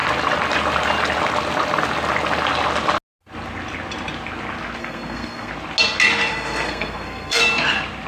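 Coconut-milk fish curry bubbling at a simmer in a wok. After a brief break, a spatula stirs it, clinking sharply against the pan about four times near the end.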